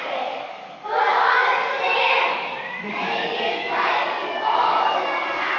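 A group of young children's voices together, several loud stretches of unison speaking or singing with some drawn-out, gliding notes and a short lull about half a second in.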